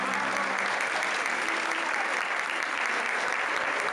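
Audience applauding steadily, many hands clapping at once, as a live jazz number ends.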